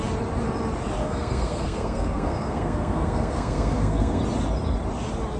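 Honeybee buzzing around lemon blossoms, the buzz fading in and out as it moves between flowers.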